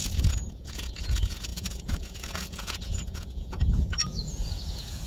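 Paper and plastic wrapping rustling and crinkling as glass stove-door panels are unwrapped and handled, with a sharper crackle about three and a half seconds in.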